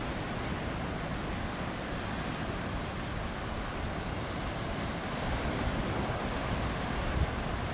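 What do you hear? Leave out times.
Surf on a flat sandy beach: small waves breaking and washing up the shore in a steady, unbroken rush.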